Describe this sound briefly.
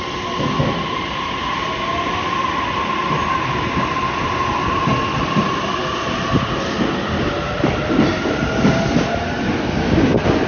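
A container freight train hauled by a JR Freight EF210 electric locomotive approaching and passing at speed.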